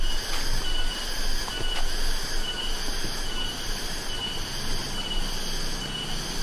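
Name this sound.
insects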